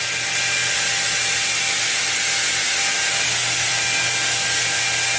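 Handheld electric wet polisher running steadily, its water-fed abrasive pad grinding across a wet stone wall: a constant motor whine over a broad scrubbing hiss.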